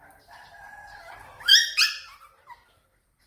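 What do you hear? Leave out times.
Puppies play-fighting.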